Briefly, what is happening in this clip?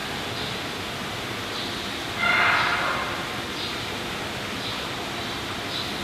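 Steady background hiss of indoor ambience.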